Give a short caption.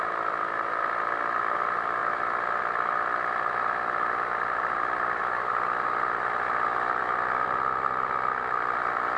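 Powered paraglider's paramotor engine and propeller running steadily in flight. The pitch dips slightly a few times as the throttle eases and comes back.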